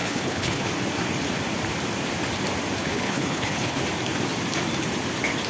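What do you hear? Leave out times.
Heavy tropical rain falling steadily, with individual drops ticking sharply now and then.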